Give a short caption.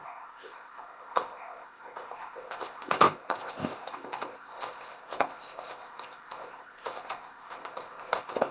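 Cardboard box of a laptop cooling pad being handled and opened: scattered light taps and clicks with faint rustling.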